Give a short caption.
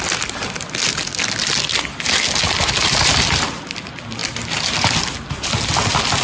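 Clear plastic wrapping crinkling and rustling as a bagged police-style LED light bar is handled.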